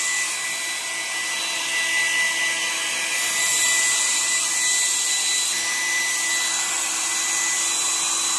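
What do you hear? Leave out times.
Electric hair dryer blowing on wet hair: a steady rush of air with a high whine.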